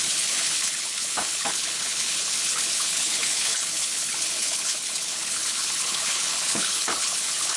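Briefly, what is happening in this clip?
Eggs frying in hot oil in a nonstick frying pan: a steady sizzling hiss with frequent sharp pops and crackles of spitting oil, as more eggs are cracked into the pan.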